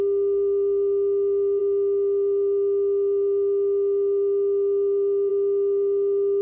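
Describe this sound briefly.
Videotape line-up tone played with colour bars.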